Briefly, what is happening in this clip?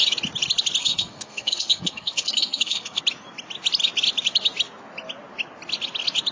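A flock of European goldfinches twittering.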